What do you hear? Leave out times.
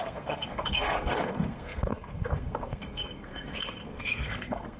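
Irregular metal clinks, knocks and rattles as a core drill stand is handled and fixed down over its anchor bolt on a concrete floor.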